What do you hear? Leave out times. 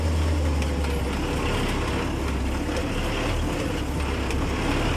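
Old tractor engine running under load while driving on the road, towing a heavily loaded tipping trailer in third gear, with a steady whine over the low rumble.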